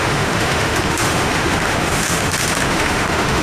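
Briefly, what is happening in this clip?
Rain falling on a tent shelter.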